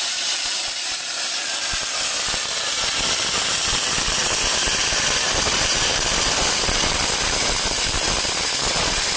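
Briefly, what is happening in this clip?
MIG welding arc from a Fronius TransSynergic 4000 wire-feed welder, burning continuously as a dense crackling hiss.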